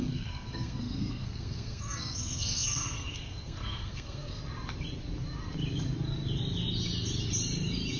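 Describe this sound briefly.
Birds chirping and calling repeatedly.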